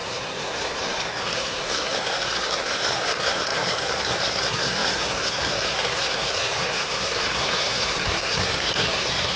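Model railway locomotive and coaches running on the track: a steady whirring hiss of the motor and wheels with light clicking over the rail joints and points, getting louder about one and a half seconds in as the train comes close and passes.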